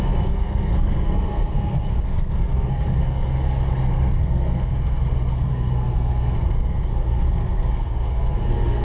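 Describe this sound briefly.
Citroën 2CV's air-cooled flat-twin engine running steadily as the car drives along, heard from inside the car with road noise.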